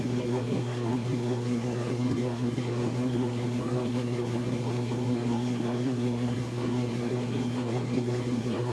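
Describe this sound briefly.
Montgomery Ward wringer washer running: a steady electric-motor hum under the splash of water wrung from the clothes by the wringer rolls and pouring back into the tub.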